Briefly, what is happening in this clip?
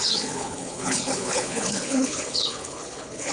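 Honeybees buzzing faintly at an opened hive, their hum wavering in pitch.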